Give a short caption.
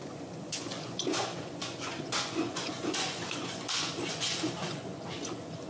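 A person biting into and chewing a s'more made of Pan di Stelle cocoa biscuits, peanut butter and marshmallow.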